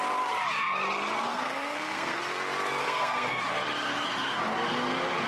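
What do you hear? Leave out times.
Pickup truck spinning donuts: its tyres screech steadily against the asphalt while the engine revs up and down.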